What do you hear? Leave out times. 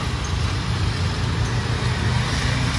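Steady low background rumble, with a few faint clicks scattered through it.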